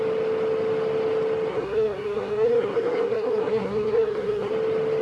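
A single steady pure tone, a little under 500 Hz, held without change over a hiss of noise.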